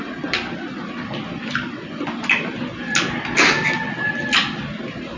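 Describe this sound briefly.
Close-up eating sounds of cooked snails being sucked out of their shells.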